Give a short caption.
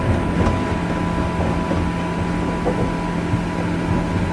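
Onboard running sound in a JR Kyushu 103 series 1500 subseries electric train's motor car: steady rumble of wheels on the track with several steady humming tones from the motors, at a fairly even speed.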